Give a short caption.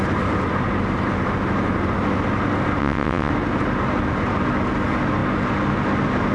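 Car engine and tyre noise heard from inside the cabin while driving at a steady speed: a steady low drone.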